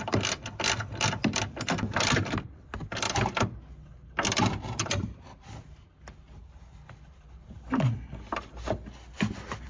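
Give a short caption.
Ratchet socket wrench clicking rapidly as it runs in the bolt holding a hood strut ball-stud bracket.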